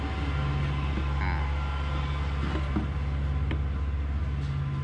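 A motor running steadily with a low, even drone, with a few light clicks as a stainless steel exhaust pipe is handled.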